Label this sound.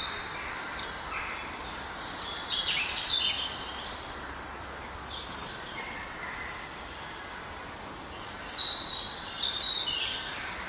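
animal chirps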